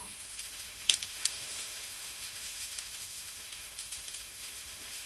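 Muddy volcanic ash rain pattering on a car's windshield and roof, heard from inside the car: scattered sharp ticks of impacts over a steady hiss, the loudest about a second in.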